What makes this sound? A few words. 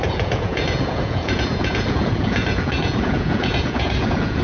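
passenger train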